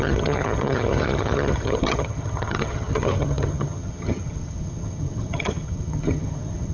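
An old go-kart coasting downhill on asphalt with its engine dead: a steady low rumble of the wheels and frame on the road surface, with a few sharp clicks and knocks from the kart, one louder near the end.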